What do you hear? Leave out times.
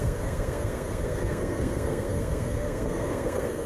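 Longboard wheels rolling over asphalt with a steady rumble, mixed with wind buffeting the microphone.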